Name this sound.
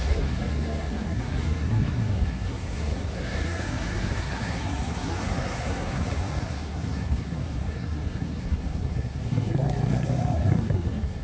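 traffic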